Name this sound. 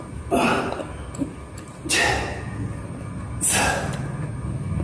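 breathing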